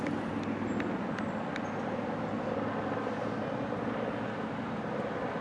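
Steady, unbroken engine rumble with a low hum, from motor traffic or a similar engine some way off.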